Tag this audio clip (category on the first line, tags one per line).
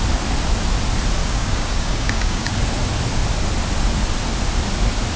Soundscapes > Nature
raspberry-pi
alice-holt-forest
weather-data
sound-installation
data-to-sound
modified-soundscape